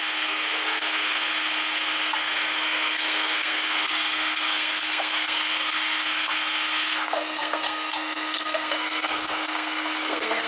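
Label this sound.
gas torch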